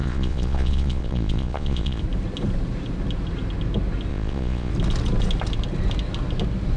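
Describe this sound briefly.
Inside a moving car on a rain-soaked road: the steady low rumble of engine and tyres on the wet surface, with stretches of fine rapid ticking and a few single clicks.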